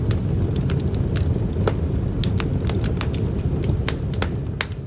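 Wood fire burning in an open fireplace: irregular sharp pops and crackles over the low steady rush of the flames, fading out at the end.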